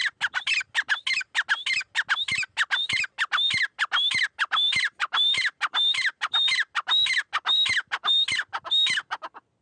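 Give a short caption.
Gray francolin calling.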